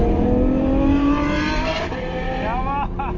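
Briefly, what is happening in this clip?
Lamborghini Aventador SV's naturally aspirated V12 through its aftermarket Brilliant exhaust, heard from the open cockpit, pulling hard through the gears: the pitch climbs, drops sharply at each shift and climbs again, several times over.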